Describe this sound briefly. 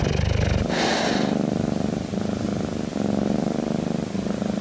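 Kitten purring steadily up close, while a bullmastiff snores in slow, loud breaths.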